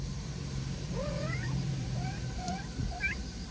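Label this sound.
cat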